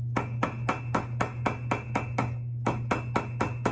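A yellow plastic mallet tapping repeatedly on the air-cooled aluminium cylinder head and block of a Kawasaki KZ1000 (Z1-R) engine, about four light blows a second with a short break in the middle. The blows are breaking the stuck top end loose from the crankcase.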